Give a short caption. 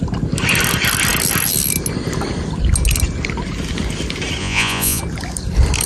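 Spinning reel being cranked in several spells, its gears whirring and clicking as fishing line is wound in.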